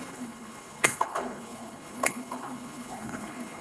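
Light clicks of small machined parts handled in the fingers: a Delrin bearing block with its ball bearings and the loose spacer inside. One sharp click about a second in, a few lighter ones right after, and another click a little past two seconds.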